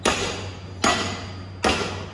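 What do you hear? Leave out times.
Hammer blows on a copper drift, driving a tapered roller bearing into its seat in a cast-iron gear reducer housing: sharp metallic strikes with a short ring.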